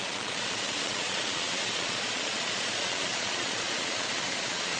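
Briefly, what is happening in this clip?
Floodwater of a swollen mountain stream rushing over a rocky bed, a steady, even rushing noise.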